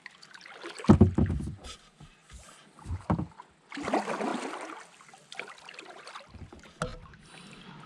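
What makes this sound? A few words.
kayak paddle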